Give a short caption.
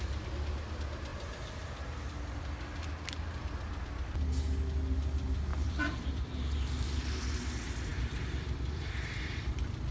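A car's engine running at low speed while its tyre rolls onto and crushes blocks of floral foam, with a few short crunches.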